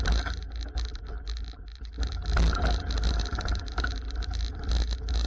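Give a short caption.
A BMX ride over a bumpy dirt track, heard from a camera on the bike: wind rushing over the microphone, tyres rumbling on the dirt, and frequent knocks and rattles as the bike hits the bumps.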